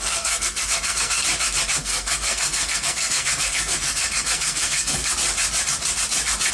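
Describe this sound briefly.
Hand sanding with a piece of sandpaper, smoothing the rough bare-wood sides of an electric guitar body's control cavity: rapid back-and-forth rasping strokes in two long bouts, with a pause in between.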